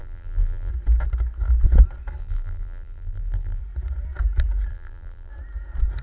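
Motorcycle riding slowly in street traffic, heard through a camera mounted on the bike: a steady low rumble of engine and wind on the microphone, with scattered knocks and clicks, the loudest about two seconds in.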